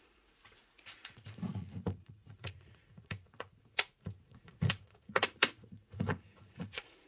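Small screwdriver prying at the parting line of a 3D-printed plastic injection mold, its tip clicking and scraping against the plastic, with dull knocks as the mold is handled on its edge on the bench. It is an irregular run of sharp clicks and thuds. The mold halves are stuck together after the first shot.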